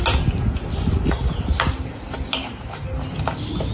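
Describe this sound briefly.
A metal spoon clinking against a ceramic plate: a handful of sharp, irregular clicks.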